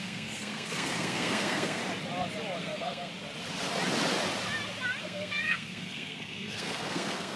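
A steady outdoor rushing noise that swells twice, with people's voices talking briefly over it.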